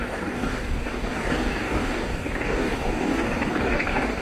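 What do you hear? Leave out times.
Intense M16 downhill mountain bike ridden fast down a dirt trail: a steady rush of tyre and riding noise, broken by short knocks and rattles from the bike over bumps and roots.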